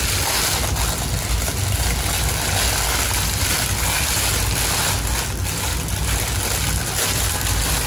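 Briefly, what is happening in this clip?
Clear plastic bag crinkling and rustling as it is handled and pulled off a horse-head mask.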